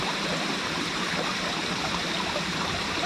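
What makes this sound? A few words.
stream water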